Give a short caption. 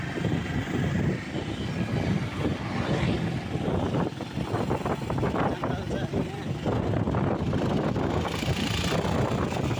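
Motorcycle on the move along a road: its engine running steadily under heavy wind rush on the microphone, a loud continuous roar with no breaks.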